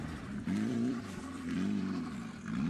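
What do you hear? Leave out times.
Off-road race cars' engines revving hard.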